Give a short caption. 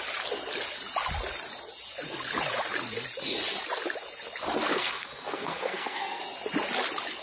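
Water sloshing and splashing in a river, under a steady high buzz of night insects.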